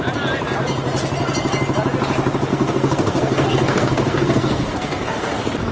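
A motor engine running steadily close by with a rapid even pulse, cutting out about four and a half seconds in, with people's voices faintly in the background.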